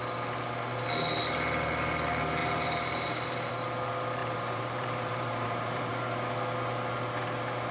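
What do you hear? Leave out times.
Milling machine spindle running as an end mill cuts around the ratchet of a stainless-steel Smith & Wesson Model 686 revolver cylinder.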